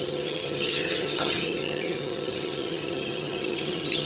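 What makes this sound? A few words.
dough handling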